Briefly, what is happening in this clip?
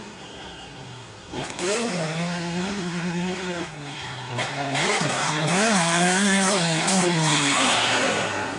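Motocross dirt bike engines on a track, the pitch climbing and dropping again and again as riders rev through the gears and back off.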